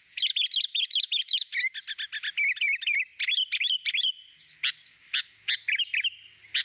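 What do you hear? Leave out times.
Sooty-headed bulbul (kutilang) singing hard: a dense, almost unbroken stream of short bubbling whistles and chirps, phrase after phrase with only brief gaps.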